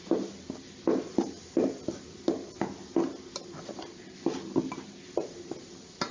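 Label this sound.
spoon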